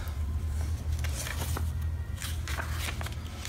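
A glossy paper catalogue booklet being handled and its pages turned: soft rustles and light scattered clicks, over a low steady hum.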